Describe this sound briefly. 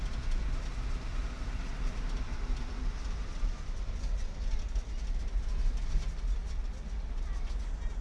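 Steady low engine and road rumble of a bus, heard from inside its cabin while driving.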